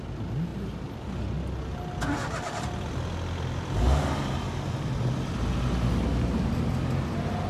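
Cars waiting at a level crossing start their engines and pull away as the barriers go up, their engines running low and steady after a louder surge about three and a half seconds in. A brief rattling clatter comes about two seconds in.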